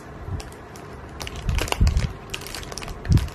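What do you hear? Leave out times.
Clear plastic packaging crinkling and crackling as it is unwrapped from a small metal piece.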